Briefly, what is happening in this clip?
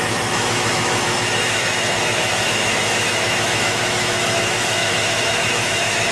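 Belt grinder running steadily while a hardened steel adze blade is held against the belt at the contact wheel, grinding the bevel in the finish-grinding stage after heat treatment.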